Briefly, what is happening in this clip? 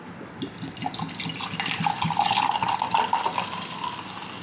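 A kombucha bottle's metal screw cap is twisted off.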